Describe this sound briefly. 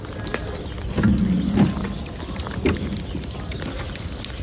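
Stray cats eating wet cat food from a plastic tray: soft chewing and smacking with many small clicks.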